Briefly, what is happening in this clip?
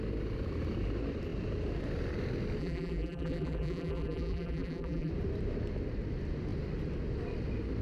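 Street traffic heard from a moving electric scooter: engines of passing cars and motorcycles over a steady low wind rumble on the microphone.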